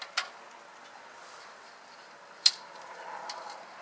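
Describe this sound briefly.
Handling noise as a mesh brew bag is fitted into and stretched over the rim of a stainless steel brew kettle.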